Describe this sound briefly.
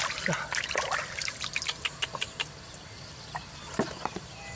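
Hands groping and splashing in shallow muddy water while catching a fish by hand.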